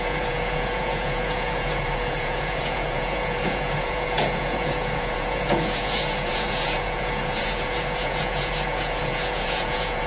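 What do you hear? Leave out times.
Sanding of the engine-room bilge surface in preparation for topcoat.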